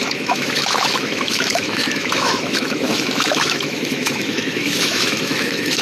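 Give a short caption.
Splashing and sloshing in shallow muddy water as hands grab about for a fish: short, irregular splashes over a steady low noise.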